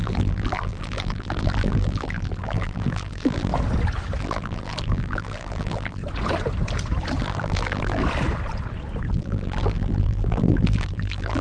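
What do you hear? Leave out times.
A kayak being paddled: the paddle blades splash as they dip into the water again and again, and water washes against the hull. A steady wind rumbles on the microphone underneath.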